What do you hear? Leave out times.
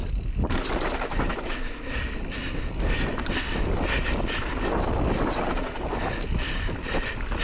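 Mountain bike riding fast down a dirt singletrack: wind rushing over the microphone, tyres rolling on packed dirt and the bike rattling over bumps.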